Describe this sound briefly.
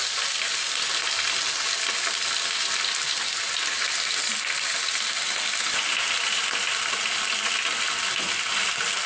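Raw pork loin slices sizzling loudly and steadily in hot oil in a de Buyer iron frying pan as they are laid in with chopsticks, four slices in all, with an occasional faint knock.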